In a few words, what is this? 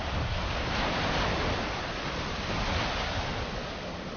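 ocean waves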